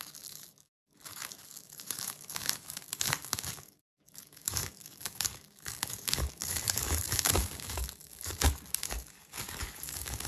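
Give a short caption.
Plastic bubble wrap crinkling and crackling as it is peeled off set white chocolate on the side of a cake.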